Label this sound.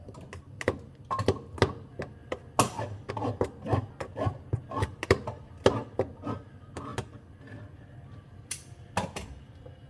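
blender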